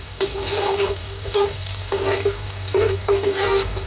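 Chopped onion and garlic sizzling in oil in a large metal pot, stirred with a metal spoon. From about half a second in, the spoon scrapes and knocks against the pot about twice a second, and each knock gives a short ring.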